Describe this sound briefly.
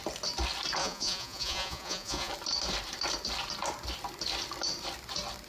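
Dressed shaved-fennel salad being tossed by hand in a stainless steel mixing bowl: faint, irregular light clicks and rustles as the wet slices are turned against the metal.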